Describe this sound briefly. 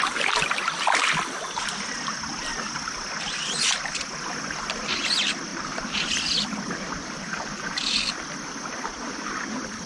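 Water splashing in a small trout stream as a hooked rainbow trout thrashes and is landed.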